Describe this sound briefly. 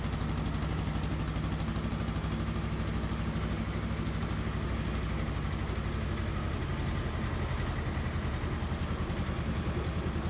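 Ursus C-330M tractor's two-cylinder diesel engine running steadily.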